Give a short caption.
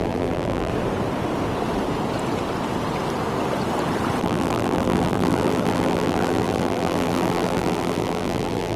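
Ocean surf washing over the beach, a steady rush of water.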